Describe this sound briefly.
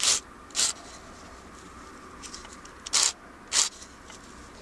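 Hand sanding of a resin-and-wood ring blank with sandpaper.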